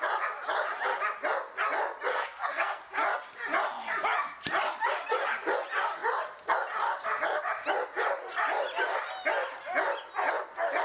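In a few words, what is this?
dog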